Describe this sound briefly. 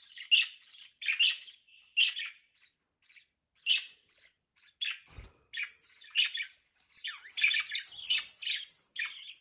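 Budgerigars chirping and chattering in a continuous run of quick, high, short calls, with a few brief low knocks in between.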